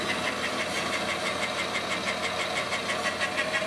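Warco Super Mini Lathe running unloaded at high speed, with its brushless motor and chuck spinning. It makes a steady hum with a rapid, even rattle of about six ticks a second over it, and is noisy overall.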